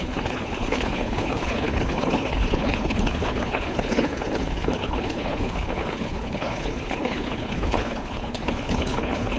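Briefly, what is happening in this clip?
Santa Cruz Tallboy mountain bike being ridden over a rough, rocky trail: tyres rumbling over rock and gravel, with frequent small clicks and knocks as the bike rattles over the chunk.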